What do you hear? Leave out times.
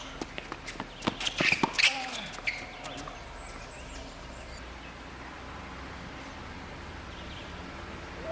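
Tennis rally on a hard court: sharp racket strikes on the ball and ball bounces at uneven intervals.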